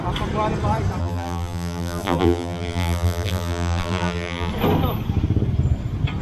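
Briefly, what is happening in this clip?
Low steady rumble of street traffic and vehicle engines, with scattered voices and a few sharp knocks as scrap plywood and lumber boards are handled.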